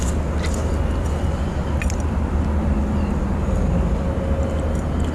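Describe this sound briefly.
Steady low rumble of outdoor background noise.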